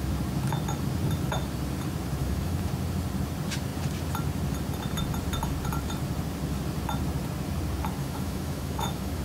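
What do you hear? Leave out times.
Light clicks and clinks of a small wooden rod tapping a ceramic cat figurine and porcelain teacup as the rod is fitted into the figurine's paw. There are about fifteen scattered ticks, with a steady low hum underneath.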